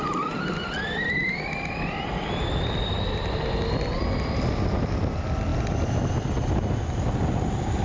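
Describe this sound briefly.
Arrma Outcast V2 RC stunt truck on a 4S LiPo, its brushless motor whining as it drives on sand, heard from a camera mounted on the truck. Two short throttle blips come first.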